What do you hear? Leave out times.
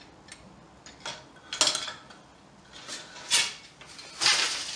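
Floor loom being worked by hand: a string of light clacks and knocks from the wooden loom and the metal pick-up wire.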